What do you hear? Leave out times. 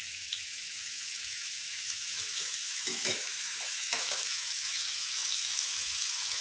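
Chicken pieces with lemongrass, ginger and garlic sizzling in hot oil in a frying pan.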